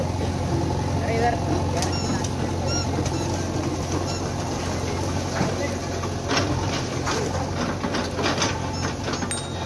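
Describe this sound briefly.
JCB backhoe loader's diesel engine running steadily as its bucket pushes down a brick-and-concrete structure, with scattered knocks and crumbling of breaking masonry.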